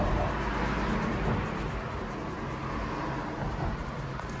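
A small brush scratching back and forth across the bottom of a leather work boot in quick strokes, over a low steady hum.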